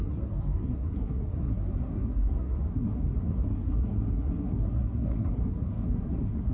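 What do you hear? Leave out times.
Steady engine and road rumble inside a truck's cab cruising on the highway.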